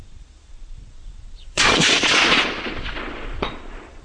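A single rifle shot: a sharp crack with a rolling echo that dies away over about a second and a half. Nearly two seconds after the shot comes a short, fainter clang with a brief ring: the bullet striking the steel gong 500 yards downrange.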